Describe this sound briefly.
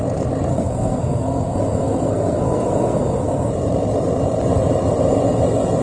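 Hand hammer striking a hot, flux-coated damascus billet of stacked bandsaw blade and pallet strap on a 55 lb anvil, setting the forge weld.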